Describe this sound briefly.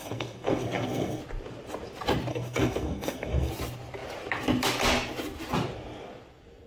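Bottom cover of an Alienware 15 R3 laptop being handled and fitted back onto the chassis: scattered clicks, taps and short knocks of the panel against the case as it is pressed into place, in several quick clusters.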